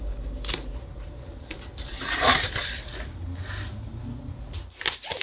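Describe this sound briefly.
Packaging being handled: the iMac's power adapter and coiled cable are lifted out of their cardboard holder and paper wrap, with irregular rustling, crinkling and tearing of paper and many small clicks and knocks.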